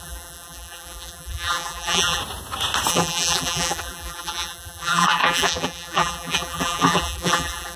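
Pages of a paperback picture book being turned by hand: paper rustling and crackling in two bouts, one starting about one and a half seconds in and another about five seconds in, the second with sharper clicks.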